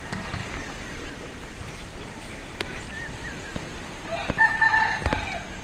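A rooster crowing once, about a second long, near the end, over a faint outdoor background.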